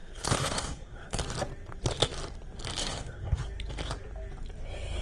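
Crisp fried papad being broken and crushed by hand, crackling in four sharp crunches about a second apart, then fainter crackles.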